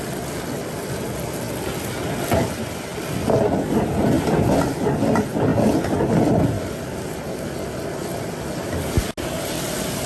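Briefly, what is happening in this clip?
Food stir-frying in a pan, a steady loud sizzle.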